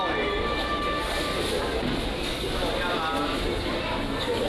Walking in the traditional market, Is preparing for rest